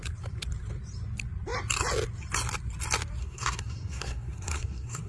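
A man chewing and crunching crispy fried chicken close to the microphone, with a quick run of louder crunches about one and a half seconds in and scattered small clicks of chewing throughout, over a steady low rumble.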